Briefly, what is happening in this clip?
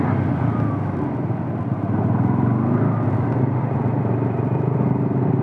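Motorcycle engine running with road noise while riding.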